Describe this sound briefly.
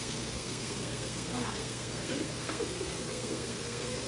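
Meat, noodles and vegetables sizzling on a flat-top griddle, a steady hiss with faint voices in the background.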